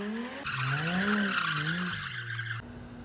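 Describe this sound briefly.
Sports car engines revving up and down repeatedly, mixed with tyre squeal, in several abruptly cut clips.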